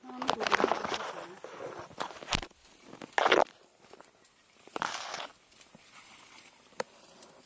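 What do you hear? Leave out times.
Lemon-tree leaves and twigs rustling and swishing in bursts as branches are pushed aside and lemons are plucked.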